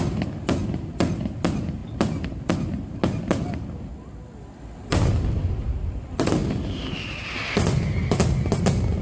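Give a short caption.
Aerial fireworks display.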